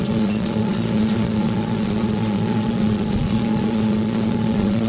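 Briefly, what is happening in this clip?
Tractor engine running steadily under load while it pulls an in-line ripper through the soil.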